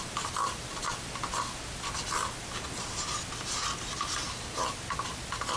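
Soft, irregular scraping and light taps of a wooden stir stick against a small plastic cup as acrylic paint is scraped off the stick into it.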